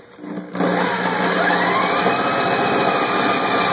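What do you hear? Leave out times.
Corded electric hand drill running a black oxide bit into a stainless steel flat bar, the bit freshly cooled in water.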